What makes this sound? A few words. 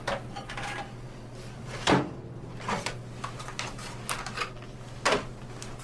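microwave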